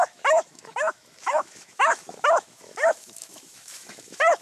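Beagle hounds baying on a rabbit's track: a run of short, rising-and-falling barks, about two a second, with a brief pause near the end.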